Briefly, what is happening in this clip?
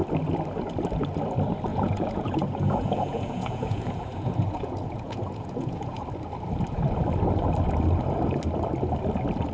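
Scuba regulator breathing underwater.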